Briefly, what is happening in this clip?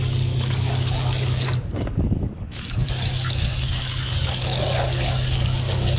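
Deck wash pump running while its hose sprays water, a steady hum under the hiss of the spray.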